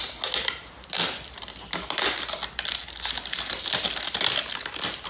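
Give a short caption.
Wrapping being peeled in a long strip off an LOL Surprise toy ball, crinkling and tearing in irregular crackles.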